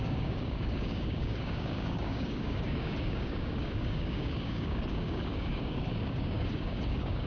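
Mil Mi-17 military transport helicopter running on the ground with its main rotor turning: a loud, steady rush of turbine and rotor noise.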